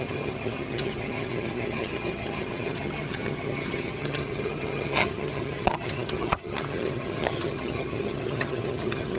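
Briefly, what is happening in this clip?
Large-scale Bachmann three-truck Shay model locomotive and its freight cars running on garden-railway track: a steady motor-and-gear whir with wheels rattling on the rails.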